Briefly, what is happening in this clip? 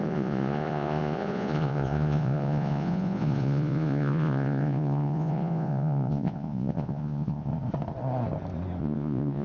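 World Rally Car engines, turbocharged 2.0-litre four-cylinders, revving hard as the cars pass on a gravel stage, the pitch climbing and dropping with each gear change.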